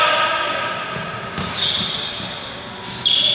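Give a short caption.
Basketball game sounds in an echoing gym: players' voices, a basketball bouncing on the court, and short high squeaks of sneakers on the floor.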